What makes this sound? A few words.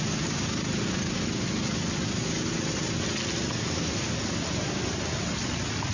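ambient noise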